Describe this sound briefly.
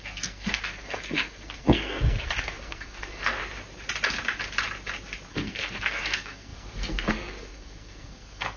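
Westie puppy play-fighting with a tabby cat.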